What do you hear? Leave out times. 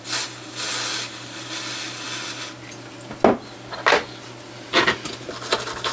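Toothbrush scrubbing solder flux and flux remover off a small circuit board, in stretches of rapid scraping strokes. Several sharp knocks come as the board and tools are handled.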